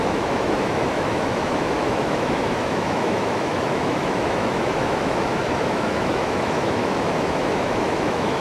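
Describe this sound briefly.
River water rushing steadily over a shallow rocky rapid, a constant, even sound of moving water.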